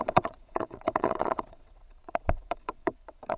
Vyžuonos, Lithuania, lonely reed
Vtzuonos botanical reserve. Lonely dried reed recorded with a pair of contact mics
Utenos apskritis, Lietuva, 10 April